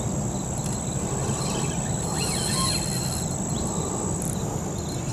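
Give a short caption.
Riverbank ambience with insects chirping.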